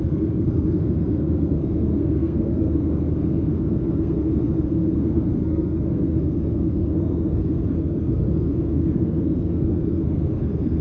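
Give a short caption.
Steady engine and airflow drone heard inside the cabin of a Boeing 737-800 in flight, from its CFM56-7B turbofans, with a constant low hum underneath.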